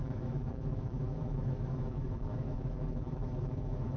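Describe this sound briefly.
A steady low droning hum with many even overtones and no change in level.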